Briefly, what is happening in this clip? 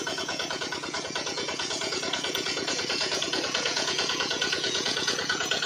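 Small single-cylinder diesel engine driving a centrifugal water pump, running steadily with an even, rapid beat.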